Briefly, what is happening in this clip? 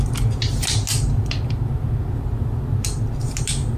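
A metal spoon clicking and scraping as dry yeast is scooped and added to flour in a glass bowl.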